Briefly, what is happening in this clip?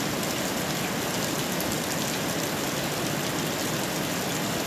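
Steady rain falling on garden foliage, potted plants and waterlogged ground: a dense, even hiss of drops.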